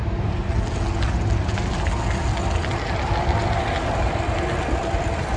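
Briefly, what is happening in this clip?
Wind buffeting the microphone as a steady low rumble, with a faint steady hum underneath.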